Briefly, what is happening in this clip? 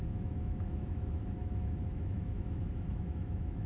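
Boeing 787 jet engines heard inside the cabin during takeoff and the first climb: a loud, steady low rumble with a faint steady whine above it.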